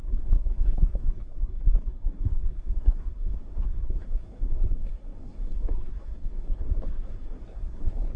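Wind buffeting the microphone on an open boat, a gusty low rumble, with a faint steady hum underneath.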